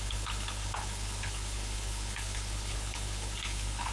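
Computer keyboard keystrokes: about ten scattered, unhurried key clicks as a word is typed, over a steady low hum.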